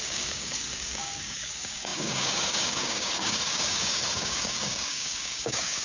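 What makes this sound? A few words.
wok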